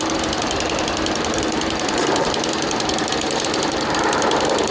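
An engine running steadily with a fast, even knocking beat. There is a short clatter about two seconds in.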